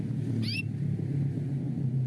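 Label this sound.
canary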